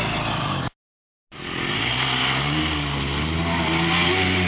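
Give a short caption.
Dirt bike engines revving, their pitch rising and falling again and again as the bikes ride through shallow water and mud.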